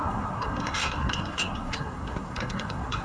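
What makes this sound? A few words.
bolt and clamp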